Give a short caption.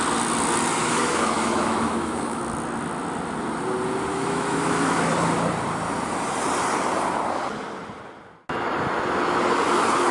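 Steady road traffic noise of cars driving.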